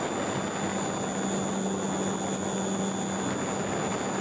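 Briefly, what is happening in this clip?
Electric motor and propeller of a HobbyZone Super Cub RC plane, heard from a camera on board.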